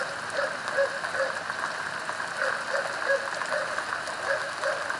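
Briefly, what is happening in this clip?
Steady rain falling on pavement and roofs.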